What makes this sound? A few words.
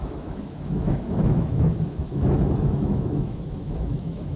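thunder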